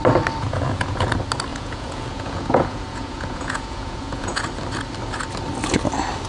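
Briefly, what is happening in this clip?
Scattered light clicks and taps as a control cable's threaded end is handled and screwed by hand into a hydraulic joystick.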